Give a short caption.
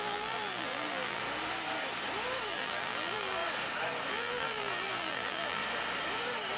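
Indistinct voices talking over a loud, steady hiss of background noise; no engine is running.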